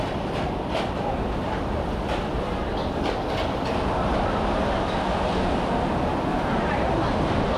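Busy street ambience: a steady low rumble with scattered clicks and knocks in the first half and some voices in the background.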